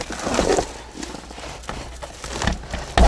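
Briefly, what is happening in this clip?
Crinkling and rustling of reflective foil window covers being taken down and folded inside a Jeep Wrangler's cabin, with several sharp knocks and thumps against the interior.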